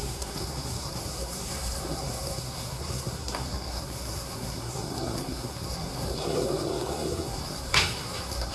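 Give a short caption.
Outdoor insect chorus, a steady high-pitched chirring drone, with a low rumble underneath.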